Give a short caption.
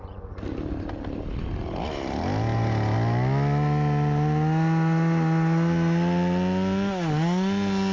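Chainsaw cutting into a redwood log.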